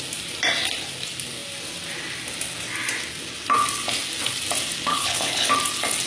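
Chopped ginger sizzling in hot ghee in a non-stick kadai while a wooden spatula stirs it. From about three and a half seconds in, the spatula taps and scrapes against the pan in a quick run, about three times a second.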